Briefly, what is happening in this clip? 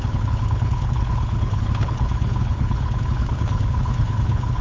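Motorcycle engine idling steadily, with a faint steady high whine over the low rumble.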